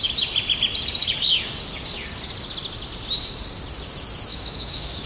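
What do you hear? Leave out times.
Hot oil sizzling steadily as cabbage-and-noodle balls deep-fry in a kadhai.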